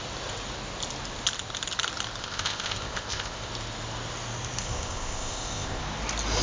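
Chalk scraping on asphalt as letters are drawn: a run of short scratchy strokes, with a low rumble coming in near the end.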